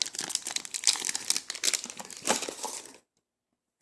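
Crackling and rubbing of a hard plastic graded-card slab as hands turn it over close to the microphone. The irregular crackle stops sharply about three seconds in.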